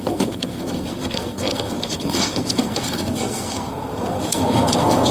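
Hands working the plastic wiring connector off a car door speaker: light scraping and rustling of the lead, with a few small sharp clicks.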